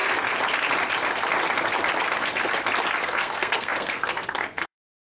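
Audience applause: dense, steady clapping from a crowd that cuts off abruptly near the end.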